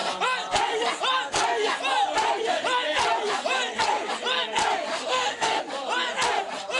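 A crowd of male mourners performing matam: hands slapping on bare chests in unison at a steady beat, a little over one a second, under loud rhythmic shouting from many voices.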